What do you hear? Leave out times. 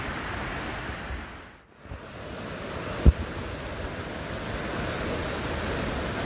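Steady rushing of a shallow mountain stream running over stones, with a few sharp knocks.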